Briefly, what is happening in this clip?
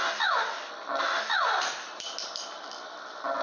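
R.A.D. radio-controlled toy robot firing its spring-loaded foam rockets.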